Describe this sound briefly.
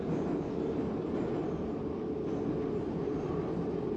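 Ezh3 metro train running through the tunnel.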